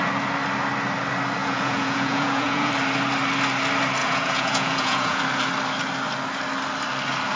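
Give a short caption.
Steady engine-like hum over outdoor background noise, with a low droning tone held through most of it.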